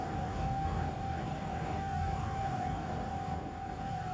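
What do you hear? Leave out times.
Motorboat engine running steadily underway: a constant low rumble with a steady whine on top.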